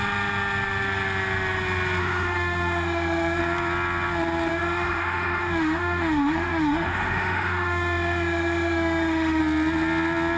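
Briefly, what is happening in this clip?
Racing motorcycle engine heard from on board at high revs, with wind rush.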